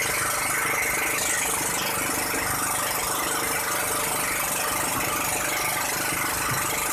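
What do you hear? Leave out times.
A motor running steadily and loudly, with no change in pitch or level.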